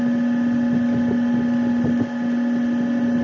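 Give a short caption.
A steady, constant-pitch hum runs throughout, with faint small ticks and scrapes of a jeweler's screwdriver prying at a plastic wiring connector.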